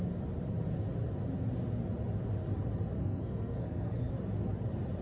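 Miami Metromover rubber-tyred people-mover car running along its elevated guideway, heard from inside the front car: a steady low rumble of tyres and drive.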